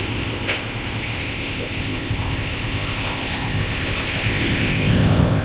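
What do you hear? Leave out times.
Steady hiss of traffic on a wet, rain-soaked street, with a vehicle's engine growing louder as it passes close.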